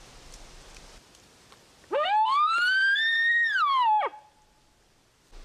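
Elk bugle: a single call of about two seconds. It climbs steeply to a high whistle, holds it for about a second, then falls away abruptly.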